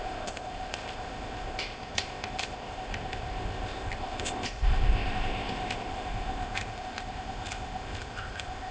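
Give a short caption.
Plastic clicks and clacks from handling a small action camera in its clear plastic waterproof case as the case's latch is opened and the camera is taken out.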